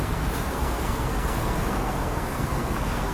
La Rochefoucauld, Paris, France - Street cleaning
People are cleaning street, early on the morning. Water is flowing everywhere from drains.